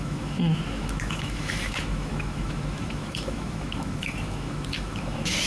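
Close-up eating sounds: a person chewing a mouthful of rice, with a few small sharp clicks here and there. A short hissing noise comes near the end as the next spoonful goes into the mouth.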